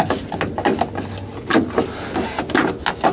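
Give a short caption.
Irregular clicking and clattering of hands and tools on the fuel filter housing of a semi truck's diesel engine.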